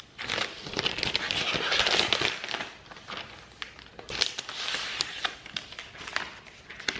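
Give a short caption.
Crinkling and crackling of the thin protective plastic wrap on a brand-new MacBook Air as it is handled and peeled off.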